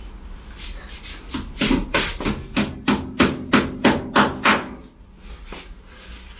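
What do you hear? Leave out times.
Small hammer striking at the wall.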